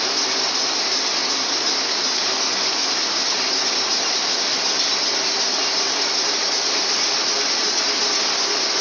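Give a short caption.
W&D high-speed envelope-making machine running: a loud, continuous rapid mechanical clatter from its rollers and linkages, with a steady high hiss over it.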